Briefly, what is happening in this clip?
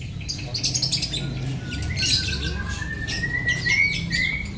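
Several caged oriental magpie-robins (white-breasted kacer) singing at once: overlapping chirps, quick whistled phrases and long sliding notes.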